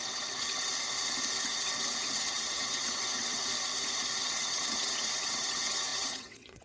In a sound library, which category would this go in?
Sound effects > Objects / House appliances